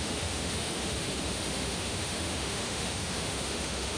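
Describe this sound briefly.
Waterfall pouring into a rock-walled plunge pool.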